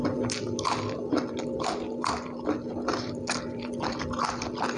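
Close-up chewing of a raw round green eggplant: crisp, wet crunches about twice a second as it is bitten and chewed.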